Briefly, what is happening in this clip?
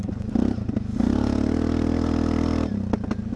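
Single-cylinder engine of a Linhai 400S Dragonfly ATV running through an aftermarket fake Akrapovic silencer while the quad is ridden. The exhaust note rises and falls as the throttle is opened and shut many times, with some clatter from the machine over rough ground.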